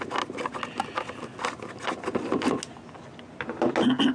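Screwdriver backing a screw out of a hard drive's lid, a string of small irregular clicks and scrapes, with a louder clatter near the end.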